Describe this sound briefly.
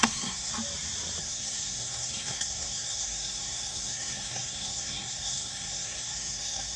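Steady high-pitched drone of a chorus of insects, unbroken and even.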